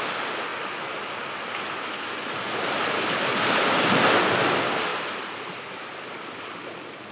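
Small waves breaking and washing up on a sandy beach: the surf swells just after the start and again, louder, around three and a half to four and a half seconds in, then eases to a softer wash.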